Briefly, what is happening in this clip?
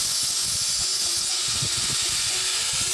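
Handheld angle grinder running, its disc grinding the burnt, uneven tip of a used arc-welding rod square, with a steady, loud hiss.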